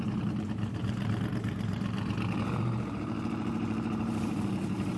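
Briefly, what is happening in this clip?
Turbocharged square-body Chevrolet Silverado pickup engine idling.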